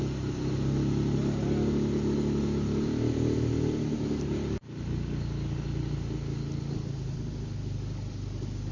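Boat engine running steadily at cruising speed, a low hum. The sound cuts out for an instant about halfway through, then resumes.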